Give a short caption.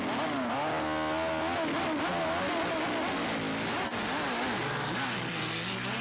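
Sport ATV engines revving hard.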